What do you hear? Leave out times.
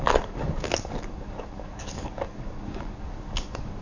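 Close-miked eating sounds: chewing with irregular crunches and sharp clicks.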